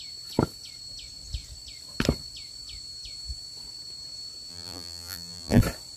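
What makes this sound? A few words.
knocks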